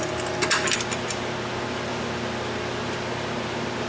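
Steel bolts with washers clicking against a wooden board as they are dropped into its holes: a few light, sharp clicks in the first second or so, then a steady background hum.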